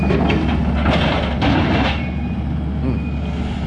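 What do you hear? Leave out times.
Diesel engine of a compact track loader running close by.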